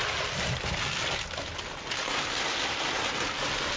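Snack chip bags and the plastic bag holding them crinkling and rustling as they are handled, without pause.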